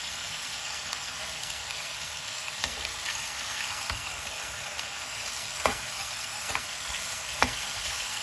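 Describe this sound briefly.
Elephant yam strips sizzling in oil in a metal kadai, a steady hiss.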